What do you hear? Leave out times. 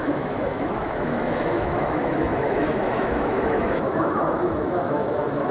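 Z-scale model train running along the layout track, a steady sound over the even murmur of the exhibition hall.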